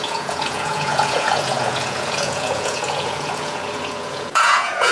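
Water poured from a stainless-steel vessel into a steel pot, a steady splashing pour. Two short, loud noises come near the end.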